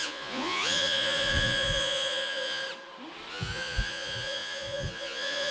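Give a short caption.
Brushless electric motors and propellers of a small RC hovercraft whining at a high pitch over a hiss of rushing air. The throttle is opened and eased several times, and the whine glides up in pitch each time the motors spool up.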